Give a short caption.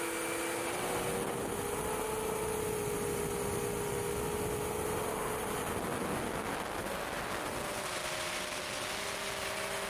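Long-range FPV quadcopter's brushless motors and propellers whining in flight, several close tones that shift up and down in pitch as the throttle changes, with a steady rush of wind over it.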